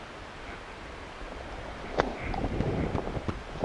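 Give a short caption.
Wind buffeting the microphone, with scattered crunches and knocks of boots and gear on snow-covered ice.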